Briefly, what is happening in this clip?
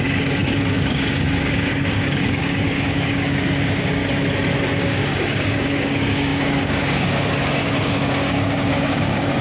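Tractor-driven Vrundavan groundnut (peanut) thresher running steadily. A constant low engine hum runs under the machine's dense mechanical noise as it threshes vines and sieves out the pods.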